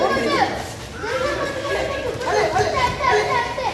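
Several voices, children's among them, talking and calling out over one another, with a short lull about a second in.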